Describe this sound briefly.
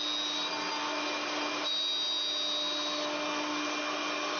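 CNC wood turning center cutting two wooden workpieces, its electric milling spindles carving spiral twists into the turning wood. A steady machine whine over the noise of cutting wood.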